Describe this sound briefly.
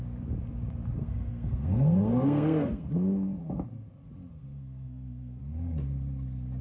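2023 Chevrolet Corvette C8 Z06's 5.5-litre flat-plane-crank V8 idling.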